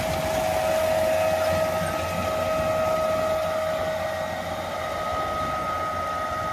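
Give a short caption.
John Deere 9R 490 tractor's diesel engine running under load as it pulls a corn planter past.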